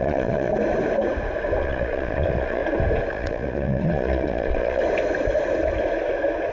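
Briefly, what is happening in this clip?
Underwater recording of scuba regulator exhaust bubbles.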